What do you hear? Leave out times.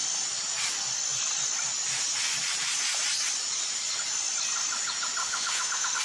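Outdoor nature ambience: birds giving repeated rapid trills and short calls over a steady, high-pitched pulsing insect buzz.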